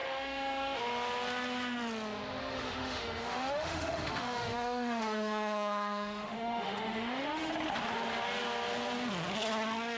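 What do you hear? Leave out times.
Toyota Yaris WRC rally cars' turbocharged 1.6-litre four-cylinder engines at full throttle as they pass one after another, the pitch climbing and dropping sharply with each gear change and lift.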